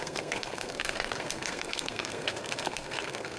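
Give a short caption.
Wood campfire crackling, with frequent sharp pops at irregular intervals over a faint steady hiss of the flames.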